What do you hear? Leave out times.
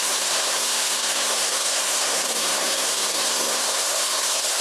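Diced onion and sage sizzling in oil in a nonstick pan, stirred with a wooden spatula that scrapes across the pan.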